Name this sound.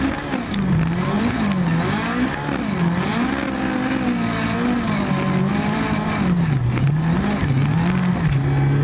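car engine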